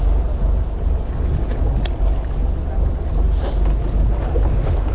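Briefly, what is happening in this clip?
Steady wind buffeting the microphone over the low, even rumble of a fishing boat at sea, with sea water washing about.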